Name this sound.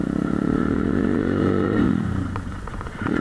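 motorcycle engine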